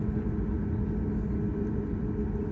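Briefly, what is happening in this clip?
Steady cabin rumble of a Boeing 737 airliner taxiing on the ground, its jet engines at idle and wheels rolling, with a low steady hum running through it.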